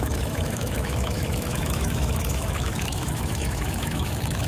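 Shallow stream water trickling steadily.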